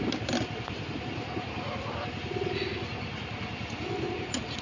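Curry simmering in an iron wok over a wood fire, a steady low hiss, with a few sharp clicks and taps as a metal ladle stirs it.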